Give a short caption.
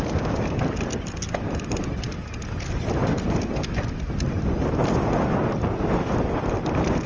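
Wind buffeting an action camera's microphone during a fast mountain bike descent, with the tyres running over dirt and the bike rattling over bumps in many sharp clicks.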